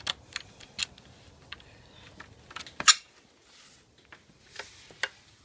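Scattered clicks and knocks as a door is handled and passed through, with one sharp, loud click about three seconds in, after which the low background hum drops away.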